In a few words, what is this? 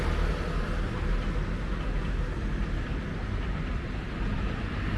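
traffic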